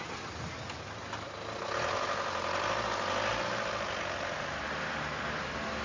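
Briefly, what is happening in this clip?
Panel van engine running and driving off.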